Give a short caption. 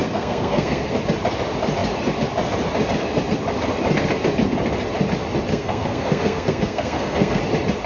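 Indian Railways WAG5 electric locomotive hauling a rake of empty passenger coaches past at speed.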